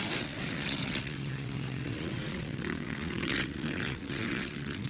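Motocross bike engines racing past on a dirt track, several bikes at once, revving up and down as the riders work the throttle through the course.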